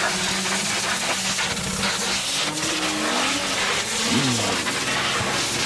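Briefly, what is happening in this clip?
Pressure washer lance spraying water onto a dirt bike: a steady, loud hiss of spray hitting the bike and the wet paving. Under it runs a low hum with tones that rise and fall in pitch a few times.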